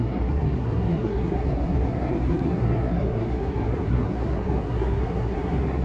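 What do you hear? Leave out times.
MTR Tsuen Wan Line M-Train (Metro-Cammell EMU) running through a tunnel, heard from inside the carriage. The wheels and running gear make a steady low noise on the rails.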